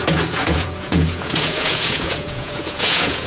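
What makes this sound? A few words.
digging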